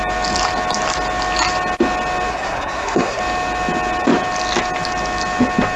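A handful of short, sharp clicks and taps on a tabletop, about six spread over a few seconds, as pieces of tomato are set down in front of a Keeshond dog that noses at them, over a faint steady hum.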